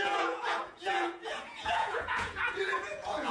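Several young men's voices shouting and chanting excitedly over one another, loud and continuous, with held, sung-out notes.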